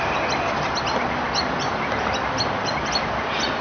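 Small birds chirping repeatedly over a low outdoor background. Near the end there is a single sharp knock: the cricket ball coming off the inside edge of the bat.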